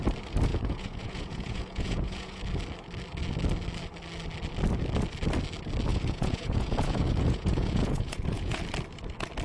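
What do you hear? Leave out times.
Bicycle ride heard from a bike-mounted camera: wind buffeting the microphone over the rumble and rattle of the tyres and frame, with many small knocks from bumps.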